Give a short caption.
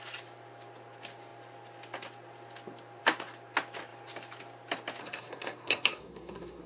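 Wooden rolling pin rolled and pressed over dough under plastic wrap on a parchment-lined sheet pan: irregular light clicks, taps and crinkles of the plastic wrap and paper.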